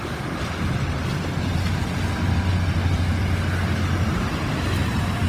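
Low, steady rumble of a Boeing 737-800's CFM56-7B jet engines passing overhead, growing louder about half a second in.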